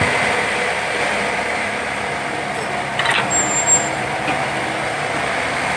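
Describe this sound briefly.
Komatsu PC120-5 excavator's diesel engine running steadily while the machine works its arm and bucket.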